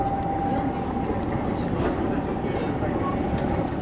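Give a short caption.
Diesel railcar running along the line, heard from inside the passenger cabin: a steady, loud noise of engine and wheels on the rails.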